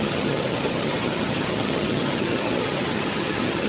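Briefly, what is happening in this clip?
Loaded coal train rolling past: steel wheels of the hopper cars running on the rails, over a steady drone from the diesel locomotives working up the grade ahead.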